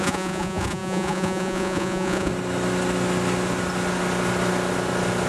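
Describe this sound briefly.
Towboat engine running steadily under load over a rushing noise.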